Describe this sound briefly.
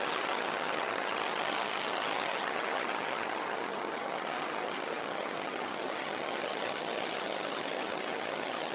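Mountain stream rushing over boulders in small cascades, a steady loud rush of water.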